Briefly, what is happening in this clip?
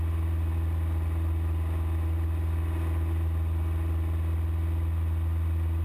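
Cessna 172's piston engine and propeller in steady cruise, heard from inside the cockpit as a loud, unchanging drone.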